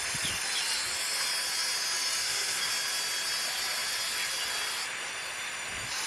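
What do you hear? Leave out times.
Steady outdoor hiss with a high-pitched band that drops out briefly, and a couple of short low wind rumbles on the microphone.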